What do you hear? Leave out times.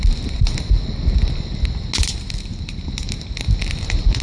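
Wood fire burning in a brick-lined fire pit, crackling with irregular sharp pops and snaps.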